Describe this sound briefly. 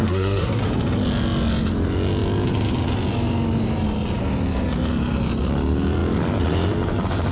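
Several motorcycle engines running at once, their pitches rising and falling and overlapping as they are revved and ridden.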